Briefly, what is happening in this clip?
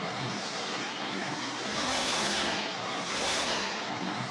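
Monster truck engines running, with several short, loud revving surges.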